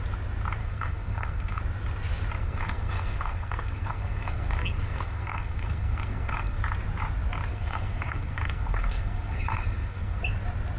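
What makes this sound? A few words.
pliers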